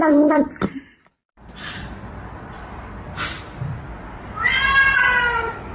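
A kitten makes a loud, pulsing growl while chewing, which cuts off after about a second. After a short silence, a cat gives one meow about four and a half seconds in, falling slightly in pitch.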